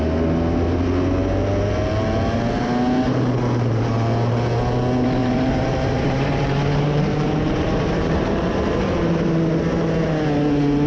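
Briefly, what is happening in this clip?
Raket 120 two-stroke kart engine running hard at high revs. Its pitch climbs and drops several times as the kart speeds up and slows.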